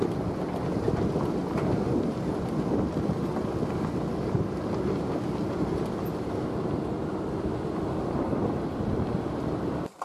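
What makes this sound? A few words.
vehicle, plastic bag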